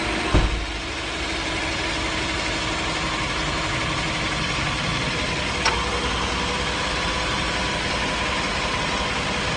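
2015 Chevrolet Silverado's engine idling steadily just after start-up, freshly filled with new oil and warming up. There is a single loud thump about half a second in.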